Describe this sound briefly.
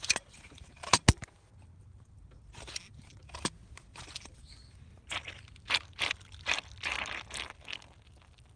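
Scattered clicks, crunches and rustles of a phone being handled and footsteps while moving around a car.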